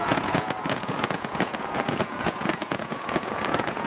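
Dense barrage of aerial fireworks: many shells bursting in rapid, overlapping succession, with bangs and crackling.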